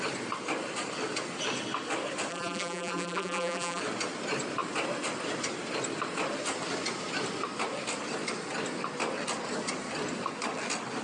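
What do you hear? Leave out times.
Paper cup making machine running: a steady mechanical clatter and hiss, punctuated by sharp, regular clicks as its rotary turret indexes and presses form the cups.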